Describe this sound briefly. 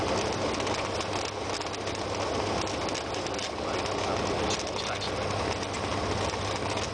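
Cessna 172XP's six-cylinder Continental engine and propeller running steadily at low taxi power, heard from inside the cockpit, with a constant low hum.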